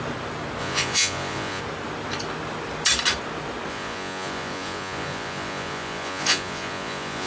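A few sharp metal clicks and clanks from the Hercules miter saw stand's extension support arm being handled and adjusted: two about a second in, the loudest pair near three seconds in, and one more later.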